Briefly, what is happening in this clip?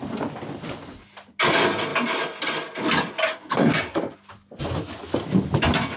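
A string of irregular knocks, bumps and rustles, like wooden cupboard doors and drawers being handled and searched through.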